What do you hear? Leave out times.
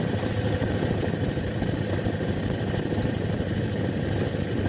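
BMW R80RT boxer-twin motorcycle engine running steadily while under way, a constant low drone with road noise over it.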